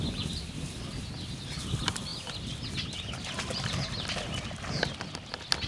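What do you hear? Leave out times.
Small birds chirping over and over, many short calls. Under them a dog rustles through tall grass and splashes as it wades into shallow water carrying a duck.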